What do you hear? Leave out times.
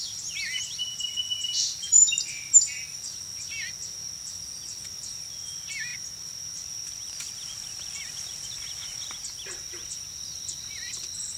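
A steady high-pitched insect drone, with short bird chirps and calls dotted through it. The calls come in small clusters.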